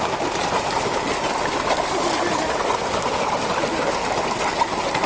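A feeding frenzy of carp crowded at the water surface, making a steady, dense mass of small splashes as they surge for fish food.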